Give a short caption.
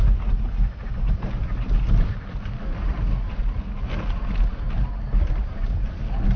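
Wind buffeting the microphone: a gusting low rumble that rises and falls unevenly.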